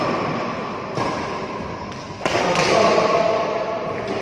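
Badminton rackets striking a shuttlecock during a rally: a few sharp smacks about a second apart, the loudest about halfway through, echoing in a large hall.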